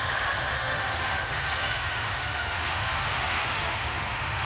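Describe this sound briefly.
Airliner engines on a runway, loud with a high whine.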